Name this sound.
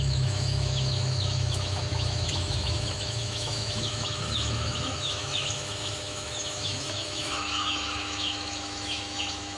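rooster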